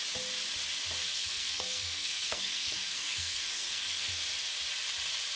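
Zucchini and cherry tomatoes sizzling in a hot wok, stirred with a wooden spoon that knocks and scrapes against the pan at irregular intervals.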